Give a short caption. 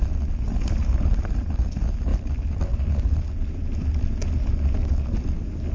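Mountain bike riding a dirt singletrack, heard from a camera on the bike or rider: wind buffeting the microphone in a steady low rumble, with tyres running over dirt and loose stones and small clicks and rattles from the bike.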